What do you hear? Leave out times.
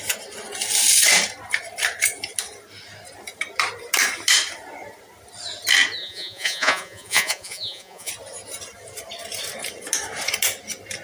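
Small onions being cut with a pink handheld plastic onion slicer.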